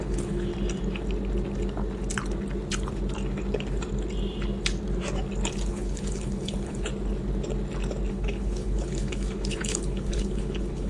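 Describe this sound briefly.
Close-miked chewing and mouth sounds of a person eating a curry and rice meal, with many small clicks and a few louder ones.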